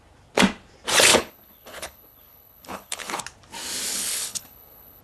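Handling noises from a boxed plastic toy and its packaging: a few short rustling scrapes, the second the loudest, then a steady slide lasting about a second that stops abruptly.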